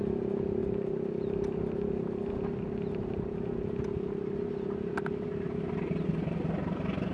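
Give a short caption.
CC 203 diesel-electric locomotive running under load as it hauls a passenger train past, a steady droning engine note.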